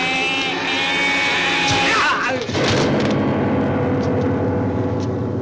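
A man's long, high, strained scream, held steady for a couple of seconds and breaking off in a short falling cry, as he is being choked. A low, dense rumble follows.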